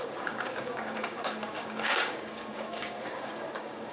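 Light clicks and taps of clear plastic cups being slid and set down on a glass stovetop, the loudest a pair of taps about two seconds in.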